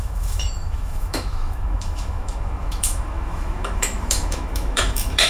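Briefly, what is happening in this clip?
Small hand tools clicking and tapping on metal as bolts are worked loose from a Benelli TNT 125's engine.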